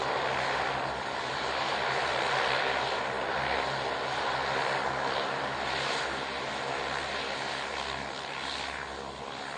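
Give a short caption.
Twin turboprop engines of a Saab 340 running at low taxi power, a steady propeller drone with even low tones, as the aircraft rolls onto the runway to line up.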